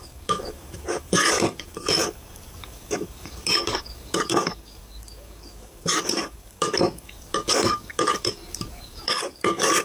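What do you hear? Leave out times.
Spoon clinking and scraping against a bowl in irregular strokes, stirring honey into a pounded ginger, garlic and chilli paste.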